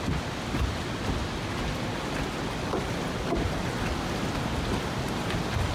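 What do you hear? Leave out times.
Steady rain falling, an even hiss with scattered sharp ticks of single drops striking close by.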